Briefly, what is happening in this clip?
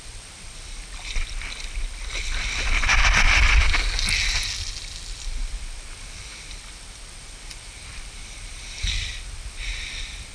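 A fishing rod being cast with a spinning reel.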